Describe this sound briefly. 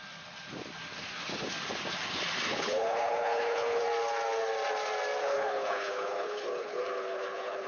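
Victorian Railways R class steam locomotive whistle blowing long, loud blasts over the rush of the passing train.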